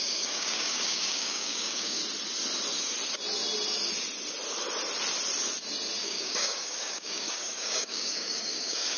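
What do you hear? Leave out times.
Airbrush spraying paint.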